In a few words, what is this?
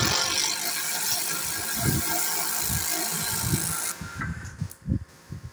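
spray jet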